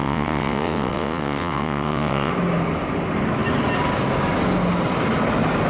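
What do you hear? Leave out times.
Passenger train hauled by a WDM-class diesel locomotive running along the track.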